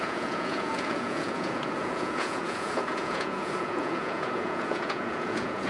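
Inside an R142A New York subway car running through a tunnel: a steady rumble of wheels on rail with a steady high tone, and a few sharp clicks from the track.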